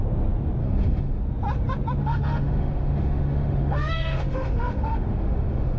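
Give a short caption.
A 1970 Porsche 911T's air-cooled flat-six engine accelerating through the gears, its pitch climbing and dropping back at each shift.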